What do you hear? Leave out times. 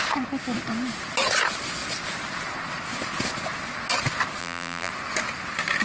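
A metal spatula scraping and clanking against a steel wok as shellfish with chillies are stir-fried, about five loud strokes at uneven intervals over a steady sizzle.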